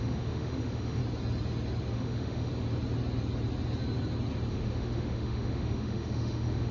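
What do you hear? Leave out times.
Steady low hum with a constant noise bed and a faint high whine, unchanging throughout.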